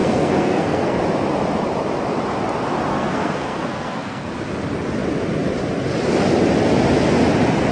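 Ocean surf: a continuous wash of waves breaking on a beach. It eases off around three and a half seconds in, then swells louder again about five and a half seconds in as another wave comes in.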